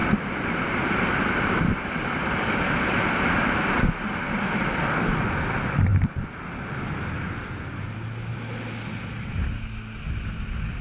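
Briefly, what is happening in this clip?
Yamaha WaveRunner jet skis under way at speed.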